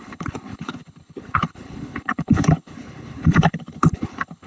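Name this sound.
computer keyboard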